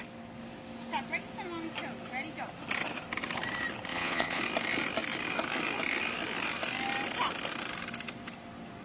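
Child's small bicycle with plastic training wheels rolling over rough asphalt: a rattling, grinding noise that comes and goes, loudest from about two and a half to eight seconds in.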